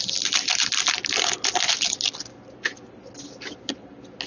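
Foil wrapper of a 2011-12 Panini Titanium hockey card pack crinkling as the cards are pulled out, a rapid crackle for about two and a half seconds. Then a few light clicks as the cards are handled.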